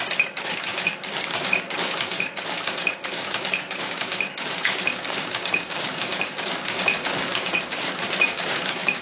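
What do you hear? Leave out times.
English-made Monotype composition caster, converted for casting strip material, running.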